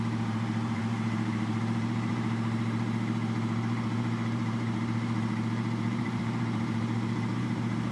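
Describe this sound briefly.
1970 Dodge Coronet Super Bee's 440 Six Pack V8 idling steadily with a deep, even exhaust note.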